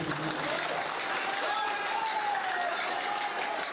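A man's voice over a microphone trails off, and an audience applauds in steady clapping, with a single voice sounding faintly over the applause.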